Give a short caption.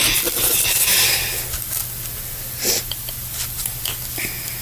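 Knife blade scoring a wooden pencil: a run of short, irregular scrapes and clicks as the blade cuts into the wood.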